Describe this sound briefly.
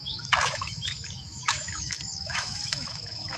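Bare feet wading through shallow water in a flooded rice paddy.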